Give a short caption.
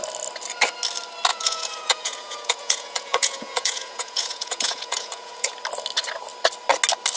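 Sugar and ingredients being poured into a stainless steel stockpot, with scattered clinks and taps of a measuring cup against the pot.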